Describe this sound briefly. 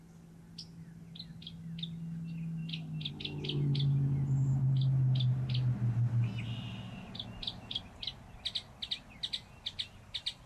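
Northern mockingbird singing: phrases of rapid, repeated notes, each run off several times in a row with short pauses between.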